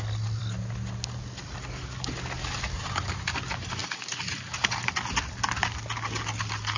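A molly mule's hooves stepping on sandy gravel, a run of faint scattered clicks, over a steady low hum in the background.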